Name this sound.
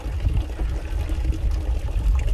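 running water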